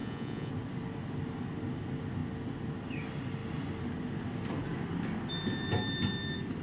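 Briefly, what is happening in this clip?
Hot air rework gun blowing steadily while a capacitor is desoldered from a laptop motherboard, with a few short high beeps.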